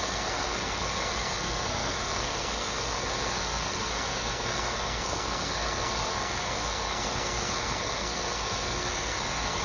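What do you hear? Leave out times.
Steady running noise of a train moving slowly through a railway yard: an even rumble and rush with no break.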